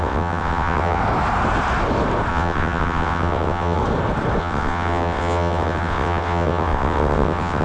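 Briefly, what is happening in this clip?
Steady rushing wind and road noise on a bicycle-mounted camera's microphone while a road bike is ridden at speed.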